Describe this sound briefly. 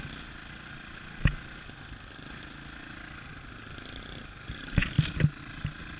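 Dirt bike engine running steadily while riding a rough trail.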